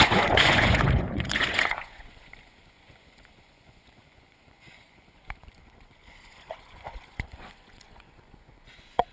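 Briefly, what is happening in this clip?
Ocean surf sloshing and splashing around a camera held at the water's surface, with small splashes throughout.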